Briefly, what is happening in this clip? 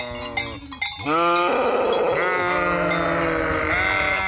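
A flock of sheep bleating almost continuously, many loud calls overlapping one another with only brief gaps between them.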